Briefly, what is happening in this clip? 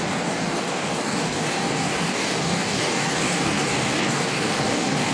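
Steady machinery noise: an even hiss with a few faint steady tones.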